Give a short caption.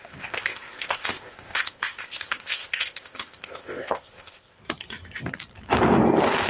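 Chunks of dyed, cornstarch-pasted (reformed) gym chalk crunching and crumbling as hands squeeze and rub them, with small pieces cracking and clicking against each other.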